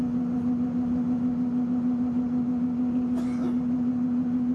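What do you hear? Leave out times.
Bogdan A20110 city bus heard from inside the passenger cabin while driving.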